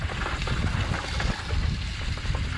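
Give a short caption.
Wind buffeting the microphone over the wash of the sea around an outrigger boat, with light scrapes of a wooden spatula stirring food in a frying pan.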